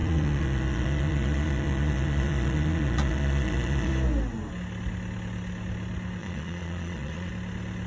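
Mini excavator's diesel engine running at raised revs while lifting a fibreglass pool shell, then dropping to idle about four and a half seconds in: the pitch falls and the sound gets quieter.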